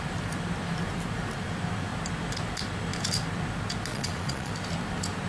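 Light, irregular clicks and ticks of a tiny screw being driven into an iPod Nano 6th gen's metal case with a small screwdriver, over a faint steady low hum.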